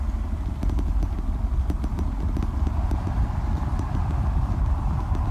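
A moving GoPro jolting over a brick-paved street: irregular clicks and knocks of the camera and its mount rattling on the bumps, over a steady rumble of wind on the microphone.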